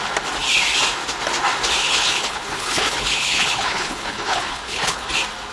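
Thin plastic bags crinkling and rustling in irregular short bursts as red sugar candies are packed into them by hand, over a steady low background hum.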